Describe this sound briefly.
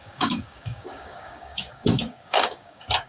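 Computer mouse clicks and laptop keyboard keystrokes.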